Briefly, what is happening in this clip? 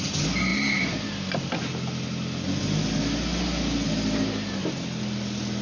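1984 VW Golf Mk2 GTI's 1.8-litre four-cylinder engine running and being driven, its pitch climbing and dropping back again and again as the car accelerates through the gears.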